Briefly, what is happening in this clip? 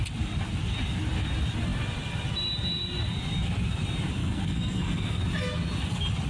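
Busy street traffic heard from a moving vehicle: steady engine and road rumble, with several short vehicle horn toots from the motorbikes, auto-rickshaws and buses around it.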